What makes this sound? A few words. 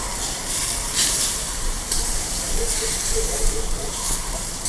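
grilling meat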